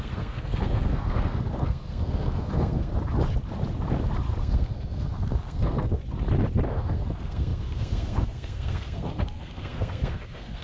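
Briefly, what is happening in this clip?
Wind buffeting a helmet-mounted action camera's microphone during a ski descent, a heavy, uneven rumble, with the irregular hiss and scrape of skis sliding and turning on snow.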